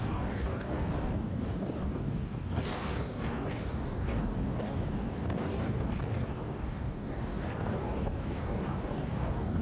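Wind buffeting the microphone of a skier moving fast downhill, a loud, steady rumble. Over it come a few short hisses of skis turning through snow, the clearest about three and four seconds in.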